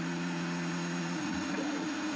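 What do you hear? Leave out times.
Bosch Colt trim router spinning a 1/32-inch single-flute bit as the CNC cuts foam board, a steady high-speed motor whine over the constant hum of the vacuum that holds the board down on the table.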